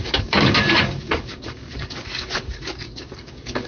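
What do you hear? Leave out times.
Handling noises of stretch-wrapped furniture being moved: scattered knocks and plastic rustling.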